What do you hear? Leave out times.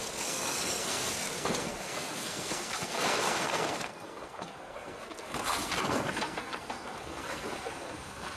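Wind buffeting the microphone and water rushing along the hulls of a small catamaran under sail.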